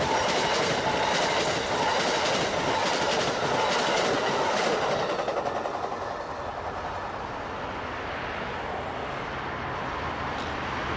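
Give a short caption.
Amtrak GE P42DC diesel locomotive sounding its multi-note air horn in the grade-crossing pattern of two long blasts, a short one and a long one.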